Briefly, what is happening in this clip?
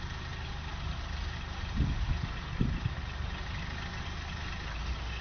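Heavy articulated lorry with a curtain-side semi-trailer moving slowly past, its diesel engine giving a steady low rumble.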